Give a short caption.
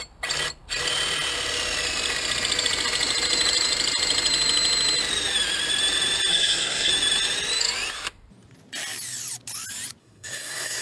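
Cordless drill boring into the rubber of an old suspension bush in a steel trailing arm.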